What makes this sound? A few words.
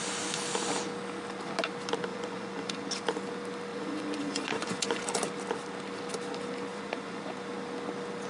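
circuit board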